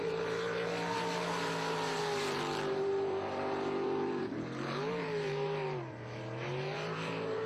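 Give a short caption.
Racing speedboat engine running hard at high revs, a steady drone whose pitch drops and climbs back several times as the throttle eases and opens again.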